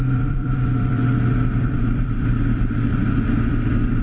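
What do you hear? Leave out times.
Motorcycle engine running steadily at cruising speed.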